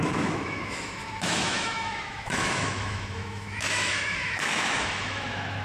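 Badminton rackets hitting a shuttlecock in a rally: about five sharp hits roughly a second apart, each echoing in a large hall.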